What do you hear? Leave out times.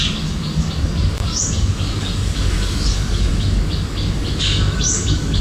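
Birds chirping.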